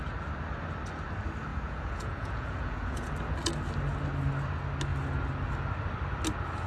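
A steady low engine rumble, with a few faint clicks.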